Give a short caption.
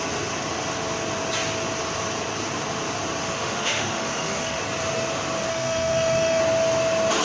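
Cupola furnace air blower running.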